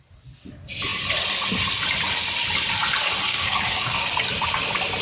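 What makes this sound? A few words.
water tap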